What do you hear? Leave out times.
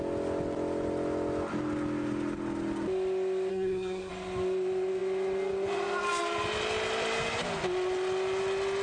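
High-performance car engines at wide-open throttle, accelerating hard through the gears: the engine note climbs steadily and drops back at each upshift, several times, ending in one long climb in pitch.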